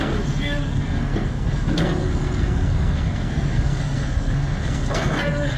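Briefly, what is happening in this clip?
Concrete mixer truck's diesel engine idling steadily, with scattered knocks and clanks as the metal washout bucket is handled and hung back on the truck.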